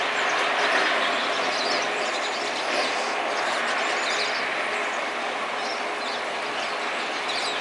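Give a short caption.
Steady rush of distant road traffic, with many short, high bird chirps scattered throughout.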